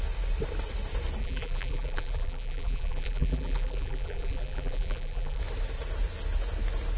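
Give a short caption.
Underwater sound picked up by a camera in a waterproof housing: a steady low rumble with scattered sharp clicks and knocks.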